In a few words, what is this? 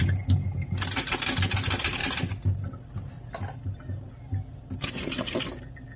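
colander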